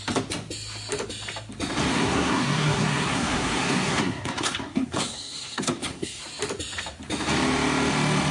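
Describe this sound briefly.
Robeson NT-2210 programmable pattern sewer running in repeated cycles.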